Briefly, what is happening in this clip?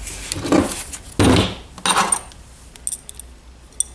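A cordless drill being handled on a wooden surface: a series of knocks and clatters as the drill is picked up, turned over and set down.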